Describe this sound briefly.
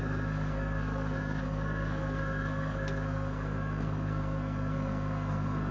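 Tractor engine running at a steady speed while raking hay, a constant low hum that holds one pitch throughout.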